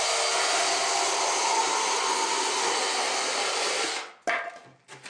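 Bosch EasyCut 12 cordless mini chain saw cutting through a Styrodur foam board: a loud, steady run of about four seconds that stops suddenly, followed by a few short knocks and scrapes.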